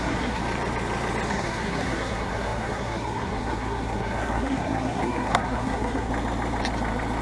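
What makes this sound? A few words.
car engine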